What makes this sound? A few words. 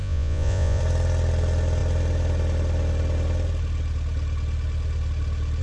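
car exhaust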